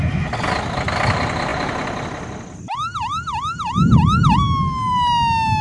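Emergency-vehicle siren: a fast yelp of quick rising-and-falling swoops, then a single long wail sliding slowly down in pitch. Before it comes a rushing noise, and two low booms about four seconds apart are the loudest moments.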